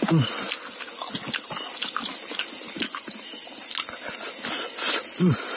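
Steady high-pitched chorus of night insects such as crickets, with scattered sharp clicks. About half a second in and again near the end come two short low calls that fall in pitch.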